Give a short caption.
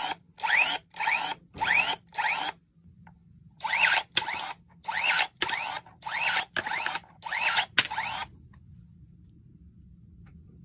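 Cordless electric pruning shears cutting through a wooden dowel again and again, the motor giving a short rising whine with each blade stroke.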